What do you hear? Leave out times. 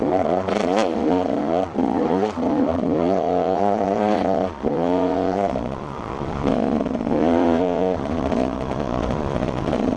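Enduro motorcycle engine heard close up from the bike itself, revving up and down over and over as the rider accelerates, shifts and backs off the throttle. Rattles and knocks from the bike over rough ground come through.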